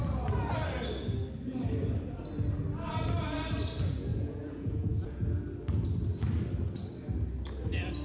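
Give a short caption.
Basketball game sounds in a reverberant gym: the ball bouncing on the hard floor in repeated thuds, sneakers squeaking in short high chirps, and players' indistinct voices calling out.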